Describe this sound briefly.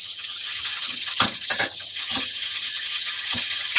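Gongura (sorrel) leaves sizzling in a little hot oil in a nonstick pan as they are dropped in and pressed down by hand.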